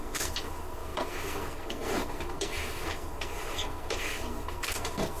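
Thin tissue paper rustling and crackling in short scattered strokes as it is pressed and smoothed by hand onto an inked stamp, over a steady low hum.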